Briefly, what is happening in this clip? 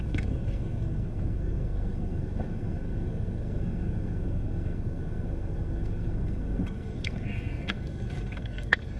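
Steady low rumble of a car running, heard from inside the cabin, under scattered crackles and clicks of eating and handling a plastic drink bottle.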